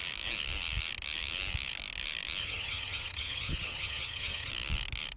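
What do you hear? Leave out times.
Fishing reel cranked steadily to bring in a hooked lake trout on lead core line, its gears whirring.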